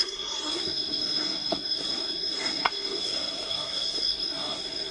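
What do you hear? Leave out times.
Electric motor and gear drivetrain of an Element Enduro GSpeed RC rock crawler whining as it crawls up over rocks. A steady high whine runs under a lower whine that wavers up and down with the throttle, with scattered clicks and knocks of tyres and chassis on stone.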